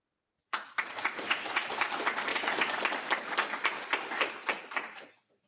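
Audience applauding: many hands clapping, starting about a second in and fading out near the end.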